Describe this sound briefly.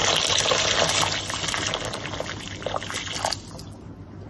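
A pot of water with chicken pieces bubbling and crackling as it heats toward a boil.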